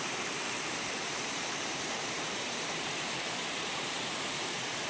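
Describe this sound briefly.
Shallow river rapids rushing steadily over rocks, a continuous even noise of white water.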